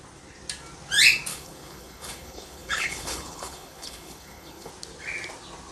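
Three short chirping calls, about a second and a half apart, the first the loudest, typical of a bird, with a few faint clicks between them.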